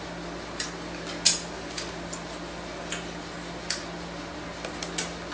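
A child's eating noises while she eats a burger and fries: scattered short lip smacks and chewing clicks, the sharpest about a second in, over a steady low hum.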